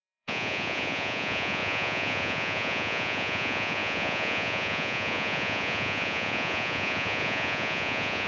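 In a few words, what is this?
headset microphone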